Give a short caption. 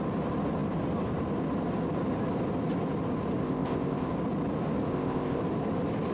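Steady jet airliner cabin noise at cruise, an Airbus A320-family jet's engines and rushing airflow heard from a window seat, with a faint steady whine over it.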